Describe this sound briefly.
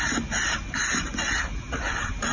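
Sharpie fine-point marker scratching on paper in a series of short strokes, drawing small lines. Faint.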